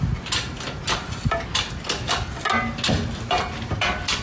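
Irregular metallic clicks and clinks, a few a second, from a lifting chain and hoist as a car engine is raised out of its bay.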